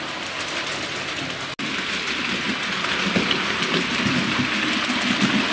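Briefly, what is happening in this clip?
Model railway trains running on the layout track: a steady hissing rattle of wheels rolling on the rails.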